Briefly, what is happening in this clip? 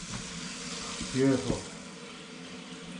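A metal rod scraping and knocking inside a rusted cast-iron drain pipe, with many sharp clicks and scrapes as debris is fished out.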